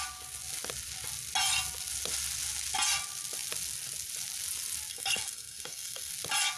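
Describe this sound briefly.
Chowmein noodles stir-frying on a large flat tawa: a steady sizzle.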